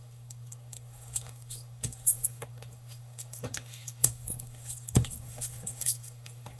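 Scattered light clicks and taps of art tools being handled on a work table, over a steady low electrical hum.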